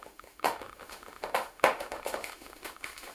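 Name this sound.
smartphone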